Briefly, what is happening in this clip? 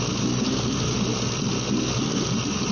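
1977 Suzuki DT9.9 two-stroke outboard motor running on fresh fuel lines, its engine speed rising and falling a few times as the throttle is worked.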